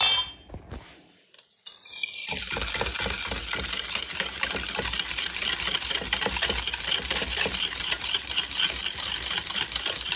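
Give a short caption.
Wire whisk beating melted butter and chocolate powder in a stainless steel saucepan.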